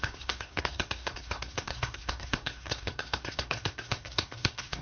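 A deck of tarot cards being shuffled by hand: a fast run of crisp card clicks and slaps that stops abruptly near the end.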